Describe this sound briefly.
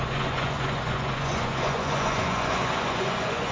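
Scania K93 bus's rear-mounted DS9 9-litre six-cylinder turbo diesel running as the bus drives, heard from inside the passenger cabin.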